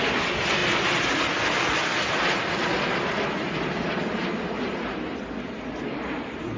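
Aircraft passing overhead in formation: a loud, steady rushing engine noise.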